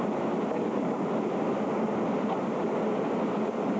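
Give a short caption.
Shallow floodwater flowing down a street: a steady, even rushing noise.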